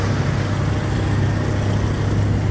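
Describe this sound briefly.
Baht bus (songthaew pickup) running in slow city traffic, heard from its open rear passenger bed.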